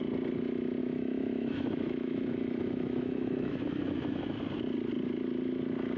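Motorcycle engine running steadily under way, with the sound cutting out for an instant near the end.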